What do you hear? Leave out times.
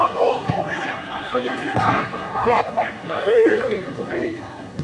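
Several indistinct voices talking and calling over one another.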